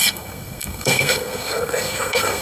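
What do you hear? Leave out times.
A person eating spicy ramen noodles and sausages close to the microphone: quiet chewing and biting, with scattered sharp clicks and a few short hissy bursts.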